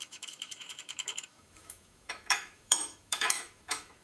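A flange nut spun by hand down a steel threaded stud, rattling in a fast run of ringing metallic clicks, then a spanner tightening it with a few separate sharp metal clicks.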